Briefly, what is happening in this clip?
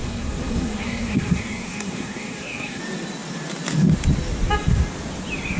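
Wind buffeting the microphone in a few low gusts, with faint bird chirps now and then.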